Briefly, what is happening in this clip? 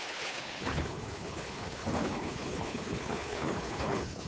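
Steady rushing noise of storm wind and water spray.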